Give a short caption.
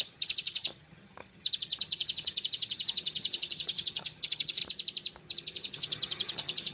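Caged ciblek sawah, a prinia, singing a long, very fast, high-pitched drill-like trill.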